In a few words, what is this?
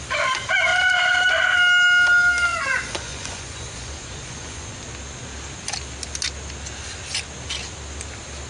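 rooster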